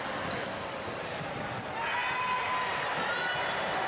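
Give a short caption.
Basketball being played in a large gymnasium: indistinct voices of players and spectators echoing in the hall, with a ball bouncing on the hardwood floor.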